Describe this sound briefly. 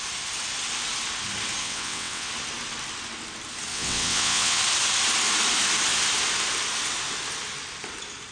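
Long rain stick tipped end over end, its filling trickling down the tube in a dense rain-like rush that swells and fades with each turn. There are three pours.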